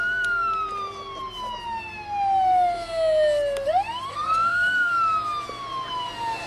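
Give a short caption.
Emergency vehicle siren wailing.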